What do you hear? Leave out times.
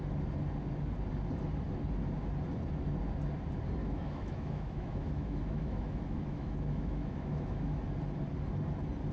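Inside a JR West 223-0 series electric train with Toshiba GTO-VVVF drive: a steady running rumble of wheels on rail and traction gear, heard from the motor car while the train is under way.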